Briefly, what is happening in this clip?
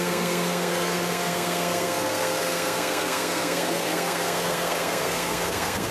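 Motorboat's engine running at speed.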